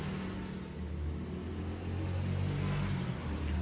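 A steady low mechanical hum with a hiss over it, getting slightly louder about halfway through.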